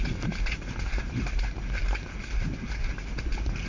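Hoofbeats of a pony cantering on a wet, muddy track, a repeated soft beat, with wind buffeting the helmet-mounted camera.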